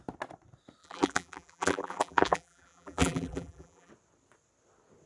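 Clear plastic accessory packet crinkling and being torn open by hand, in three short bursts of crackling, with a quiet spell near the end.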